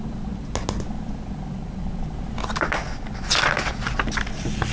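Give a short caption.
Glossy paper pages of a CD booklet being turned by hand: two spells of paper rustling and swishing, with scattered sharp ticks and snaps of the paper between them.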